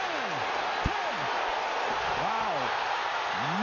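Steady arena crowd noise from a boxing broadcast, with a man's voice calling out over it and one thump about a second in.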